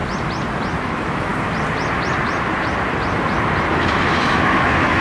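A small songbird calling faintly: two quick runs of short, high, downward-slurred notes, about four a second, a second apart, over a faint steady rush of background noise.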